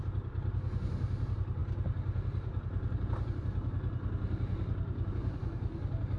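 Rusi Classic 250 motorcycle engine running steadily at low speed, with an even, rapid exhaust beat.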